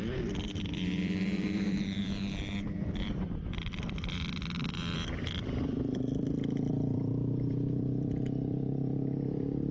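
Yamaha RX-King 135 cc two-stroke motorcycle engine running under way. Its pitch rises in the first second and there is a hissy edge in the first half. From about six seconds in it settles into a steadier, lower note.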